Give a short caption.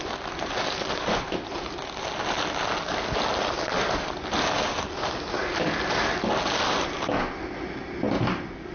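Packaging crinkling and rustling as the next swimsuit is pulled out and handled, in irregular bursts with a few sharp snaps.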